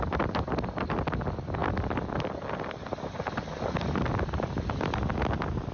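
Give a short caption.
Heavy wind buffeting the microphone from riding in the open bed of a moving pickup truck, with the truck's road noise underneath. The gusts come in ragged, uneven surges.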